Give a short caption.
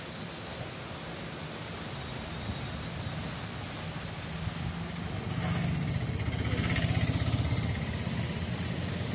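Sea surf.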